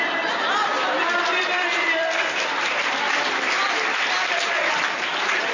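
A voice speaking, then an audience clapping from about halfway through, with a voice returning at the very end.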